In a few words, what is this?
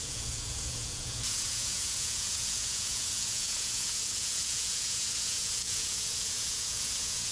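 frying meat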